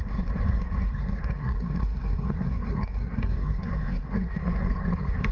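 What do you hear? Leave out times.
Steady, heavy low rumble of wind buffeting the microphone of a camera on a moving rider, with road and vehicle noise underneath.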